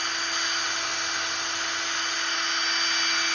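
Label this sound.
hair dryer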